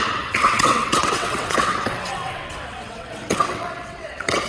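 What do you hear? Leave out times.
A pickleball rally: sharp pops of paddles striking a hard plastic ball at irregular intervals, with bounces of the ball on the court. There is a quick run of exchanges, a short lull.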